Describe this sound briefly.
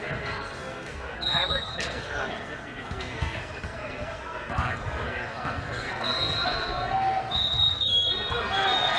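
Volleyball gym noise in a large, echoing hall: many players' voices overlapping.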